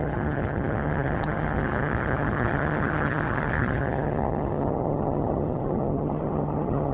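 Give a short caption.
Water rushing past a board-mounted action camera as a surfboard rides a wave through whitewater, with wind on the microphone.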